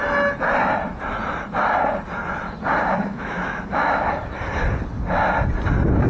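A man panting hard, out of breath from riding, with heavy breaths at about two a second. Near the end a louder low rumble comes in.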